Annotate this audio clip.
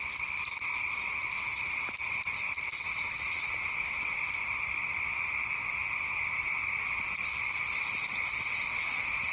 Soundscapes > Nature
Frogs in the night
countryside, dog, farm, field-recording, frogs, nature